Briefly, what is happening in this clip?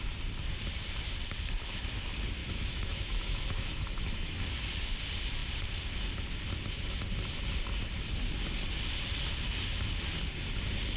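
Sitski running down groomed snow: the ski hissing and scraping over the snow, with wind rumbling on the microphone, growing steadily louder as speed builds.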